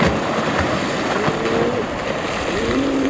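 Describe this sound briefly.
Sea waves washing in against the shore, with wind.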